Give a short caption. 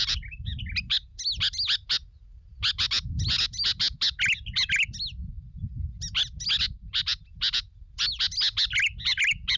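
Sooty-headed bulbuls singing loudly and rapidly.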